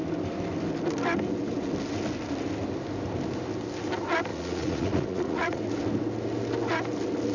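Inside a Suzuki Swift driving through heavy rain: the engine hums steadily over the noise of tyres on the wet road and rain on the car. Windscreen wipers sweep with a short swish about every second or two.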